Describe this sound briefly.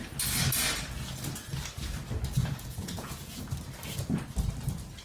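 Seven-week-old Labrador puppies eating dry kibble from stainless steel bowls: busy crunching and chewing with small clicks of teeth and noses on the bowls.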